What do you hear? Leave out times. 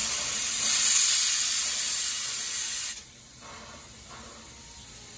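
Steam locomotive venting steam low beside its cylinders.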